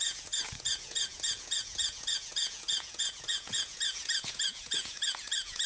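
Battery-powered toy West Highland White Terrier giving a rapid, very regular run of short high squeaky yaps, about four a second, which starts just after the opening and stops near the end.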